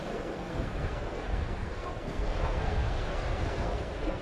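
Sea waves washing and breaking against the concrete blocks of a breakwater, swelling louder through the middle, with wind buffeting the microphone.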